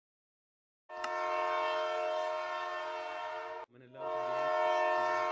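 Train air horn sounding two long, loud blasts of a steady multi-tone chord. The first starts about a second in and breaks off just before the four-second mark, and the second follows a moment later.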